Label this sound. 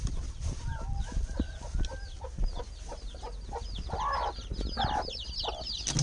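chickens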